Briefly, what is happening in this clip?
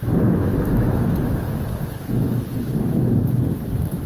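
Steady summer rain falling.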